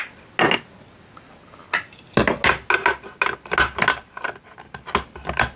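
Large plastic building bricks clicking and knocking as they are handled and pressed together. There are a couple of single clicks at first, then a quick run of clicks from about halfway through.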